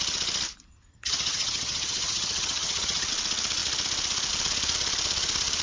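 Remote-control flapping-wing toy bird (Go Go Bird) running its motor and wing gearbox: a fast, even rattling of the flapping mechanism. It stops for about half a second about a second in, then starts again and runs steadily.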